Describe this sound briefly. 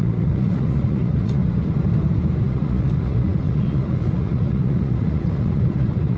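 Steady low roar of an airliner's engines and airflow heard inside the passenger cabin during the approach to land.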